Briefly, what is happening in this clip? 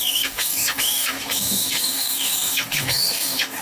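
Air die grinder cleaning surface rust from a brake caliper bracket. It spins up to a steady whine.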